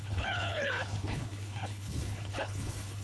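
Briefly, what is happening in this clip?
Newborn Sproodle puppies squeaking and whining.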